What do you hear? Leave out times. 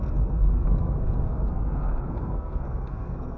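Car driving noise heard inside the cabin through a dashcam microphone: a steady low rumble of engine and tyres on the road.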